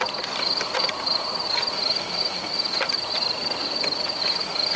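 Insects trilling steadily at a high pitch, with a few sharp clicks scattered through.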